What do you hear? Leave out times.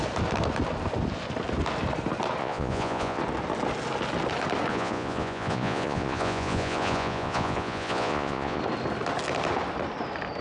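Many fireworks going off at once all around: a dense, unbroken crackle of bangs and pops from rockets bursting.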